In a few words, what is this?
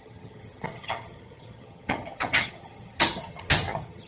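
pots and utensils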